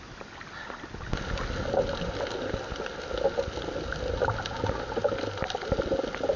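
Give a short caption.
Water bubbling and gurgling, with many small clicks and splashes over a steady hum.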